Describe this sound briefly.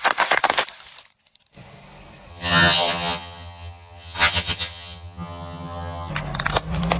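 Car tyre rolling over and crushing small plastic objects: several separate bursts of cracking and crunching plastic, with short gaps between them.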